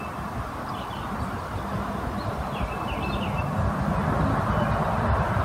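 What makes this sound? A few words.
bird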